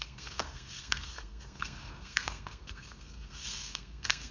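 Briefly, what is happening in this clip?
A sheet of paper being folded into a paper airplane by hand.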